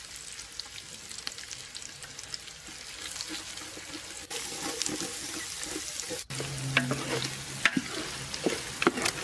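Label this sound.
frying meat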